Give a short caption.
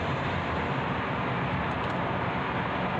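Steady rushing background noise.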